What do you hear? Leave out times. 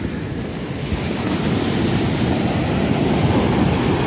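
Ocean surf breaking on the shore, a steady rush that swells and eases as waves come in, with wind blowing on the microphone.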